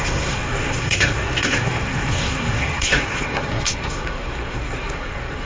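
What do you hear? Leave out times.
A spatula stirs and tosses yard-long beans and ground pork in a frying pan over a steady sizzle.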